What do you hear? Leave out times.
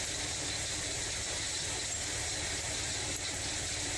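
Hammer mill running steadily, a constant machine drone with faint steady tones.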